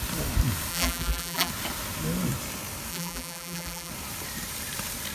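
Marinated beef short ribs sizzling over hot charcoal on the grate of a Weber kettle grill, a steady high hiss. A couple of sharp clicks come between a half and one and a half seconds in.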